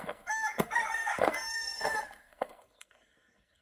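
A rooster crowing once, a long crow of under two seconds, with a few sharp knocks around it.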